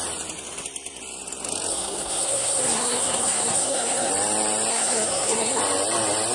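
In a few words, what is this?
chainsaw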